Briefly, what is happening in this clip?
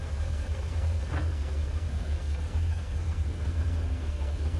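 MerCruiser 7.4 inboard engine of a Sea Ray Sundancer idling: a steady low rumble.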